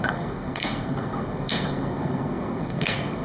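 Yardlong beans snapped by hand into short pieces over a clay mortar: a few crisp snaps, about one a second.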